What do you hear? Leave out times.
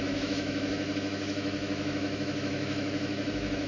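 Steady low electrical hum.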